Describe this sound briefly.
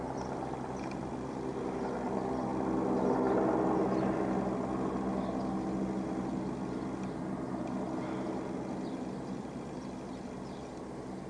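Firefighting helicopter's engine and rotor heard from a distance.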